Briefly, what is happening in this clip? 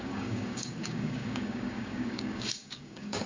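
Thread snips cutting crochet yarn: a few sharp snips and clicks.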